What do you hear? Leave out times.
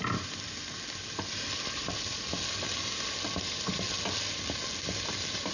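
Chopped onions tipped into hot oil with frying garlic in a stainless steel pan.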